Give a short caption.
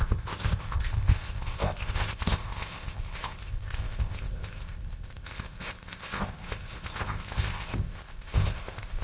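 Plastic poly mailer bag crinkling and tearing as hands rip it open.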